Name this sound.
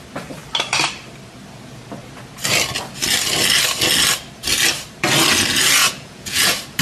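spatula stirring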